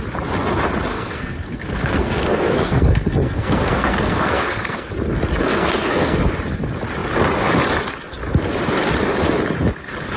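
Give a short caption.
Wind rushing over the microphone and skis scraping on packed snow during a fast downhill ski run.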